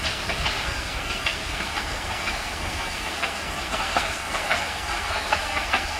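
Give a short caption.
Passenger train hauled by a CFR class 82 diesel-hydraulic locomotive running past at a distance. Its wheels click irregularly over the rail joints above a low, steady rumble.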